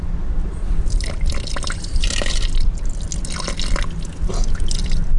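Water dripping and trickling from an outdoor tap onto a metal drain grate in irregular splashy bursts, over a steady low rumble.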